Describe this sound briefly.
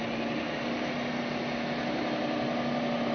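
Radio-controlled model truck running.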